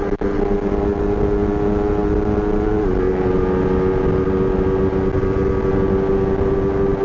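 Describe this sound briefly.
Motorcycle engine accelerating hard through the gears: its pitch climbs.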